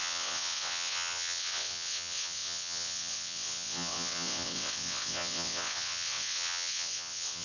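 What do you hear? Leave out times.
Compressed-air blow gun on an air hose hissing loudly as it blows out a car trunk.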